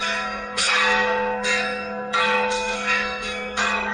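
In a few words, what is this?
church bell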